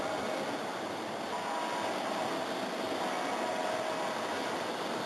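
O gauge electric model train running on the layout: a steady, even rushing noise of the locomotive and cars rolling on the track.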